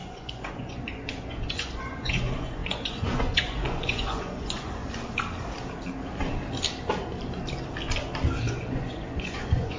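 Close-up eating sounds: chewing with small wet mouth clicks and smacks, and fingers mixing rice and curry on steel plates, in scattered short clicks.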